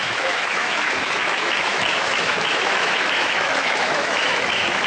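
A large audience of students applauding steadily, a dense continuous clapping.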